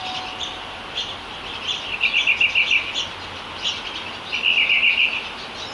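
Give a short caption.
Dawn chorus of songbirds.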